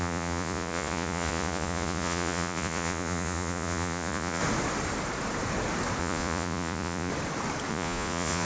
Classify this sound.
Soundscapes > Nature